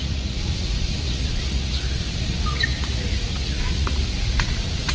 龍崗綜合訓練場, Zhongli Dist., Taoyuan City - Disabled military training ground
Disabled military training ground, Birds sound, traffic sound
Taoyuan City, Taiwan, 26 July 2017, ~06:00